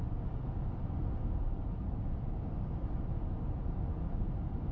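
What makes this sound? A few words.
car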